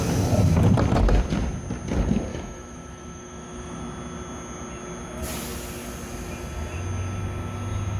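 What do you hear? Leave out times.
The doors of a Korail Nuriro electric train closing.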